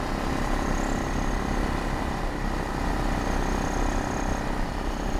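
Supermoto motorcycle engine running steadily at a constant speed while being ridden.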